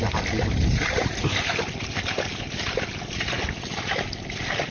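Wet sounds on a mudflat: scattered small splashes, ticks and crackles from fish and shrimp stranded in shallow water and mud.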